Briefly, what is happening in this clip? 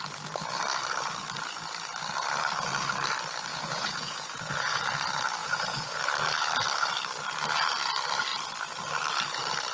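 Hand-cranked broadcast seeder being turned while walking, its gears whirring and rattling as it spreads seed.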